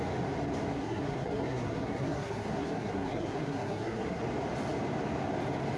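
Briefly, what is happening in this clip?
Metro train running steadily, its running noise heard from inside the carriage.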